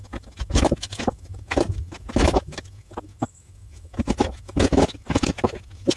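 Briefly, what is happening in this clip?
Thin cedar strips clicking and tapping against each other and the wooden workbench as they are laid out and pressed together at their half-lap joints, in irregular clusters of short, light knocks.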